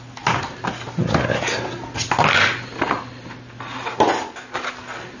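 Clear plastic blister pack being pulled off its cardboard backing and handled: a series of crackles and scrapes, the loudest sharp crackle about two and a half seconds in.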